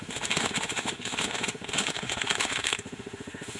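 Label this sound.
plastic bag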